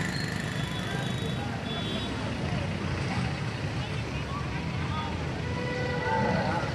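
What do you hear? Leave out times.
A hydraulic excavator's diesel engine runs steadily as it demolishes a shop building.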